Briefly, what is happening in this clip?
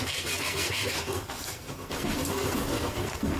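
A small glue brush scrubbing against the spruce top of an old violin, working glue into an open crack: a dense, fast scratchy rubbing on wood.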